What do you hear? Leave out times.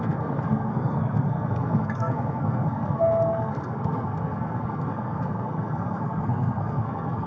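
Police patrol car siren heard from inside the cabin over engine and road noise.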